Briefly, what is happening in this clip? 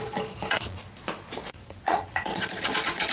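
Metal transmission parts clinking and rattling as a splined clutch drum is lifted out of a Buick automatic transmission's case: a few separate clicks.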